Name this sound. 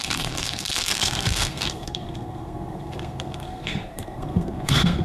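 oscillating multi-tool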